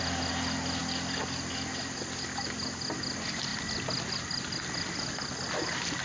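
Shallow stream water running over rocks, steady throughout, with scattered small clicks and splashes. Over it, a high chirp repeats about four times a second.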